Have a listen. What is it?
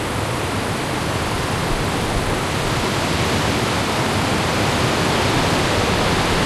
The sound of a distant thunderstorm. Please write in the comments where you used this sound. Thanks!
clouds, electricity, field-recording, lightning, nature, noise, phenomena, rain, rumble, sparks, storm, Thunder, thunderstorm, weather